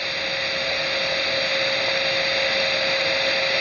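Steady static hiss with a faint, steady mid-pitched tone from a NOAA weather radio's speaker: the dead air between two broadcast messages. The hiss grows slightly louder through the pause.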